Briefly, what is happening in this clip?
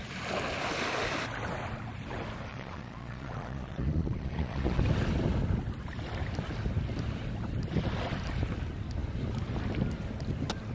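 Wind buffeting the microphone over small waves lapping on a sandy shore, rising and falling in gusts.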